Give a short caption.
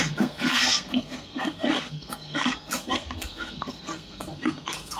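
Freezer frost being bitten and chewed close to the microphone: many crisp crackles and crunches.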